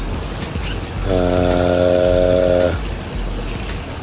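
A man's drawn-out 'uhhh' at one steady pitch, held for about a second and a half from just over a second in: a hesitation while he searches for a word. Faint low background noise around it.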